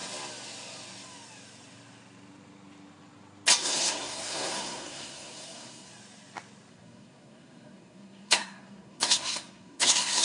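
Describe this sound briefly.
1973 Camaro Z28 project car's engine being started for the first time.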